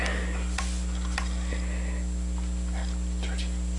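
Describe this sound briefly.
Steady low electrical hum.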